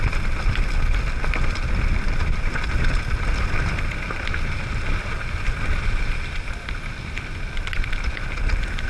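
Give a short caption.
Mountain bike descending a loose gravel track: wind noise on the camera's microphone, with tyres running over the gravel and scattered clicks and rattles from the bike.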